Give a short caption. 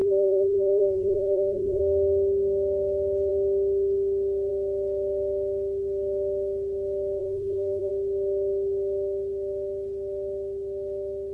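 A Burmese whirling gong (kyeezee) left ringing after a strike, two clear tones sustained and slowly dying away, the higher one pulsing in a slow, even wobble as the gong turns.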